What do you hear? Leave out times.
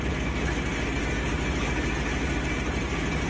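1976 Ford F-150's engine idling steadily, kept running to give the power brake booster vacuum while the brakes are bled.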